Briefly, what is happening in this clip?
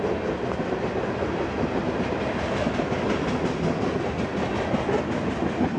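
Loaded coal cars of a freight train rolling past at track side: a steady, loud rumble of steel wheels on rail, with a rapid clickety-clack from the wheels crossing the rail joints.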